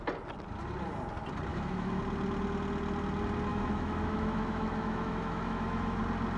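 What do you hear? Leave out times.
Propane-fuelled Cat 2C6000 forklift running as it drives across pavement.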